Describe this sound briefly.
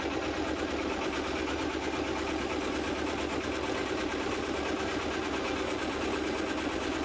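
A sailboat's engine running steadily under way, with a rapid, even beat.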